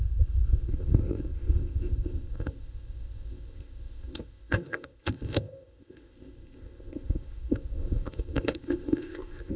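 Water sloshing and splashing around someone wading through shallow water, over a heavy low rumble on the microphone. A few sharp knocks come about four and a half to five and a half seconds in, then a brief lull before the sloshing picks up again.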